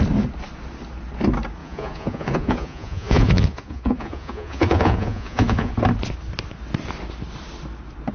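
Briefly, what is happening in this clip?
Scattered clicks, knocks and rustles of hands working on a car's stripped interior trim and loose wiring connectors.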